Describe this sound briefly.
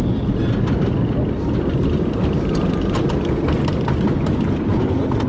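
Wodan Timburcoaster, a GCI wooden roller coaster, heard from the front seat as its train runs over the track.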